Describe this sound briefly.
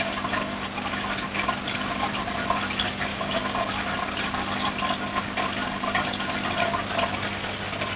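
Aquarium filter running: a steady electric hum under a continuous crackling hiss of moving water.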